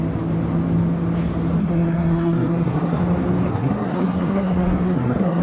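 Single-decker city bus's diesel engine running with a steady note as the bus drives past, with road noise; the sound starts and stops abruptly.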